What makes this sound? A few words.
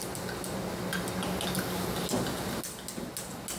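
stirring rod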